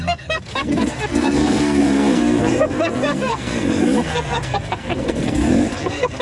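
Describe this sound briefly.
Enduro dirt bike engines revving up and down as riders take the jumps and ramp close by, the pitch rising and falling with the throttle.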